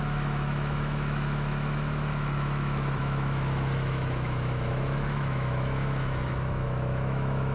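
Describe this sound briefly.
Polaris Sportsman ATV engine running as the four-wheeler moves with its plow blade.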